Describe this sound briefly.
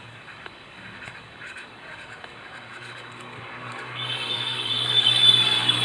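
Felt-tip sketch pen scratching across a laminated sheet in short writing strokes.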